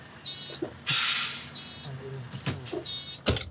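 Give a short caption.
A BMW car rolling slowly past close by.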